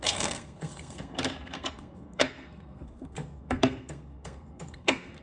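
Tarot cards being handled: several sharp taps and slaps of cards with rustling between them.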